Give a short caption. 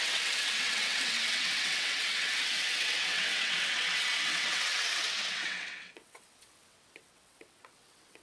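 Model diesel locomotive pulling two ore cars along the track.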